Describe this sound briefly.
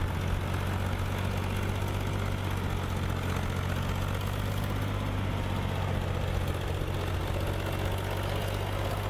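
Bukh 403 tractor's diesel engine working hard, pulling a three-furrow plough through hard soil.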